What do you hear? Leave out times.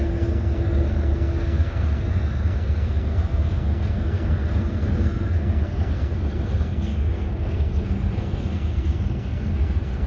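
BNSF mixed freight train rolling through a grade crossing, its cars rumbling and clacking past on the rails.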